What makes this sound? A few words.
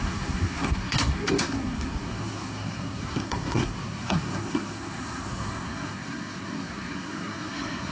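liftgate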